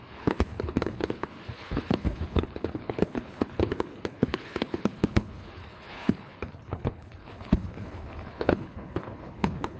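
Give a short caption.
Fireworks display: a rapid, unbroken string of bangs and crackles from bursting fireworks.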